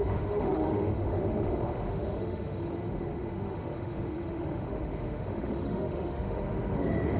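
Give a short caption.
Alstom Metropolis C830 metro train heard from inside the car as it pulls out of the station and speeds up into the tunnel.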